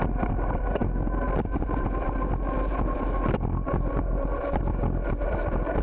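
Bicycle rolling along a concrete sidewalk: wind buffeting the microphone as a steady rumble, with frequent knocks and rattles from the bumps and joints in the pavement and a steady whine underneath.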